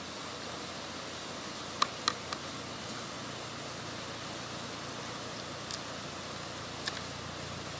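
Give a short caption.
Kitchen knife smacking down on garlic cloves and shallots on a plastic plate to crush them.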